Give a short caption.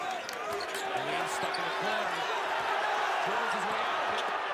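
Arena game sound from a college basketball game.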